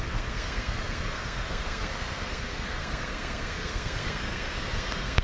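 Steady rush of a large waterfall, with wind buffeting the microphone in a strong, uneven low rumble.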